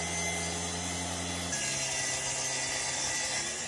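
Festool TS 55 REBQ plunge track saw running and cutting into solid parquet flooring, a steady motor whine over the hiss of the blade in the wood; its tone shifts lower about two seconds in.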